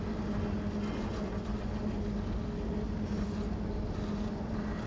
berlin, hermannplatz: warenhaus, defekte rolltreppe - the city, the country & me: grinding noise of moving staircase and children entering karstadt department store
the city, the country & me: june 3, 2008